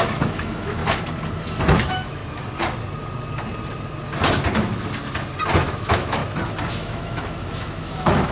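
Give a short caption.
Natural-gas-powered automated side-loader garbage truck running, with repeated sharp clanks and bangs as its lift arm tips a cart and trash slams into the hopper.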